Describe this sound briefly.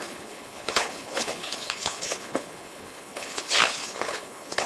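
Glossy paper album pages being turned and handled.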